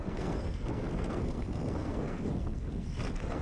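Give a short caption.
Wind buffeting a handlebar camera's microphone over the steady rumble of mountain-bike tyres rolling fast on a packed dirt trail.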